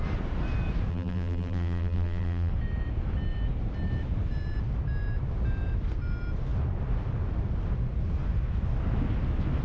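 Paragliding variometer climb tone: a dozen short beeps, a little under two a second, each slightly lower in pitch than the last, stopping about six and a half seconds in. The falling pitch means the glider is still climbing but the lift is weakening. Heavy wind rumbles on the microphone throughout.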